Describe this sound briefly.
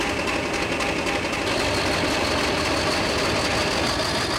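Class 50 diesel locomotive's English Electric 16CSVT V16 engine running just after a cold start.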